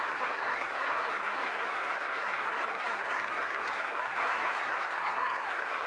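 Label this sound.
applause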